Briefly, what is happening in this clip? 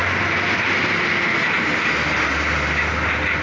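Heavy diesel trucks running beside a long multi-axle modular trailer convoy, with a steady mechanical din and people's voices in the background.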